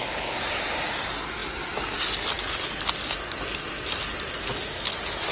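Handheld propane torch burning with a steady hiss as it is played over a brown-sugar and honey glaze on a ham. From about one and a half seconds in, sharp crackles come through as the sugar caramelizes.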